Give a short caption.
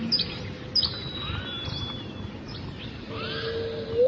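Forest birdsong ambience.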